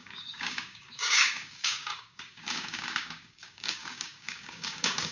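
Handling noise of things worked on at a table: irregular light clicks and knocks, with a few short hissing rasps, the strongest about a second in.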